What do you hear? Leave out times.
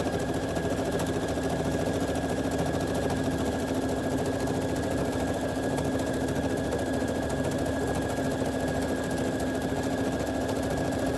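Sewing machine running steadily without pause, stitching a straight seam through layers of water-soluble film with loose fibres sandwiched between them, its motor giving a constant hum.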